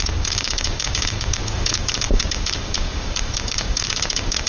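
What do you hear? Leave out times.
Flip clock's split-flap cards flipping over in quick runs, a rapid, irregular clicking that comes in clusters as the minutes advance.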